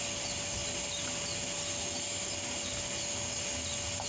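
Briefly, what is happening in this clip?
Outdoor ambience.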